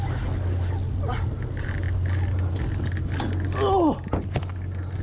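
Engine running with a steady low drone, and a short falling call about four seconds in.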